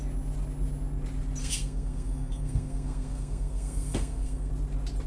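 Steady low hum of a double-decker passenger railway carriage's air conditioning and on-board equipment. Over it come a short hiss about one and a half seconds in and a sharp click about three and a half seconds in, from people moving along the corridor with their luggage.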